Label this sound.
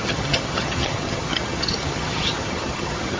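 screwdriver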